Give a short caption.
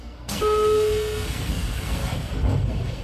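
Pneumatic passenger doors of a JR Kyushu 813-series electric train closing: a sudden loud hiss of air with a short tone sounding over it.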